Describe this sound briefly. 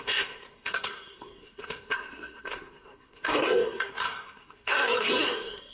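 Chrome hubcap clinking and scraping against a steel car wheel as it is fitted and fastened by hand.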